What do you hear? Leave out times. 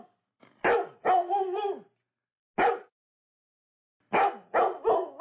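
Labrador barking in quick runs of two to four barks, one run ending in a longer, drawn-out bark.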